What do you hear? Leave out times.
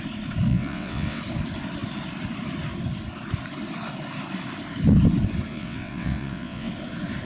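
Wind rumbling on the microphone in uneven gusts, over a steady faint hiss.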